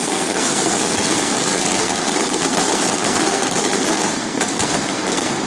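Fireworks going off continuously overhead: a loud, unbroken din of hissing and crackling, with sharp bangs scattered through it and more of them in the last couple of seconds.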